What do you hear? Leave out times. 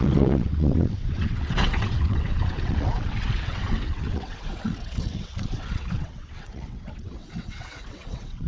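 Wind buffeting the microphone over water against the hull of a drifting boat, a steady low rumble with a few knocks.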